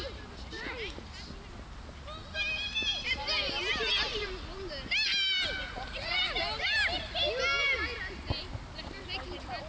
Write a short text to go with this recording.
schoolklas speelt voetbal, schoolchildren playing soccer